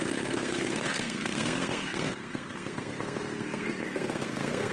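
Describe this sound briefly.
Trial motorcycle engine revved in repeated sharp blips and dropping back between them as the bike is ridden up onto a small log, with knocks from the wheels striking the wood. The rear tyre is slipping on the log.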